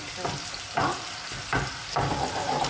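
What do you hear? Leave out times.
Diced guanciale sizzling and frying in pans, with a wooden spoon stirring it and knocking against the pans many times.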